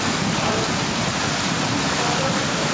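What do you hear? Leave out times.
Muddy floodwater rushing steadily across a road during a flash flood, mixed with rain, making a loud, even roar.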